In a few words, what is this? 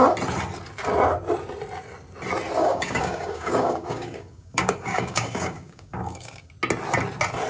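ladle and pot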